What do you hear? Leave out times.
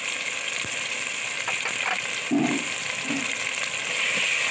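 Masala of onion, tomato and ginger-garlic frying in ghee in a large metal pot over a high flame, a steady sizzle.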